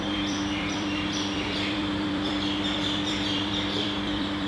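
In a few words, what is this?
bird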